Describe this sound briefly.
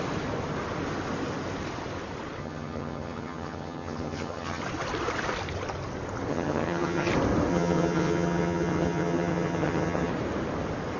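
Ocean waves washing on a shore.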